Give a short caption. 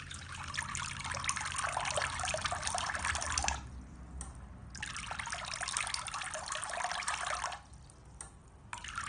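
Water jets of an Arduino-controlled fountain squirting into a metal bowl of water, switching on and off in a timed sequence. Several long splashing spurts come first.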